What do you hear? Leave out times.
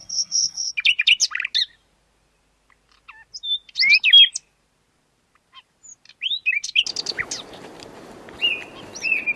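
Wild birds chirping and calling: short, sharp, sliding calls and quick trills that come in scattered bouts.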